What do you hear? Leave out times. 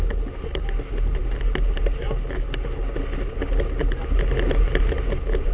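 Steady wind rumble on the microphone mixed with choppy water around a boat riding beside a mark buoy, with no distinct events.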